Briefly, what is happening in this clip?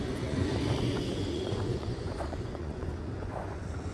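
Electric streetcar passing close by on its track.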